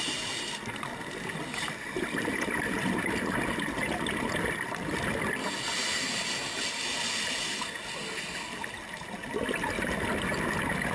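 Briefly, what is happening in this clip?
A scuba diver breathing underwater through a regulator.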